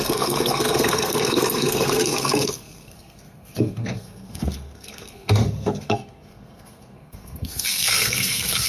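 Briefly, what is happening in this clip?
Kitchen tap running water into a large nonstick cooking pot, filling it, after a few knocks from a plastic meat tray being handled. Later the tap runs again as vegetables are rubbed and rinsed by hand in a plastic bowl.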